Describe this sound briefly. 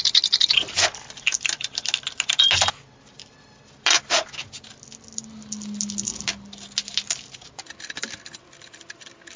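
A screwdriver prying and scraping at the rusty cast-iron casting of a geared-head drill press, in irregular scrapes and sharp metal clicks.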